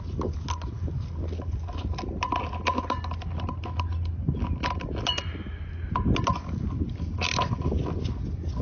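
Socket ratchet clicking in short runs, with sharp metallic clicks and knocks, as the bolts fastening a front brake rotor to its hub are tightened.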